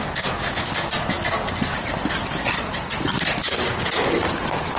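Hoofbeats of an Irish Sport Horse mare cantering on sand arena footing: an uneven run of dull thuds and clicks.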